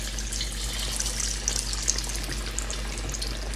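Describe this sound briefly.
Marinated, cornflour-coated chicken pieces deep-frying in hot oil in a wok.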